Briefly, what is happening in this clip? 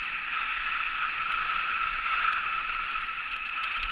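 Skis running steadily over groomed piste snow with air rushing past the skier: a continuous hiss that swells and eases a little with the turns.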